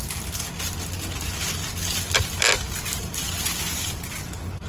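Clear plastic bag crinkling as it is handled, with two short sharp crackles about two and a half seconds in, the second louder. Underneath is a steady low hum.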